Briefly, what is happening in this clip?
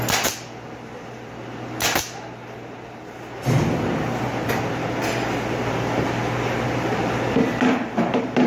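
Pneumatic brad nailer driving nails into MDF cabinet panels.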